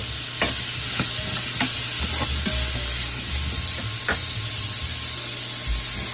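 Chopped onions sizzling steadily in a nonstick skillet as they sauté, with a plastic spoon stirring and scraping through them and a few sharp knocks of the spoon against the pan. The sizzle cuts off suddenly near the end.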